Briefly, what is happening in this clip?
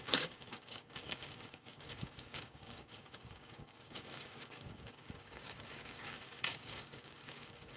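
Small craft scissors clicking and snipping as they cut open the cellophane wrap on a stack of paper journal cards.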